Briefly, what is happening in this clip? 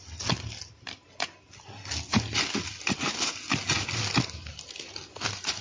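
Hand digging tool chopping and scraping into root-filled soil around a shrub's base, with dry stems and leaf litter crackling and tearing.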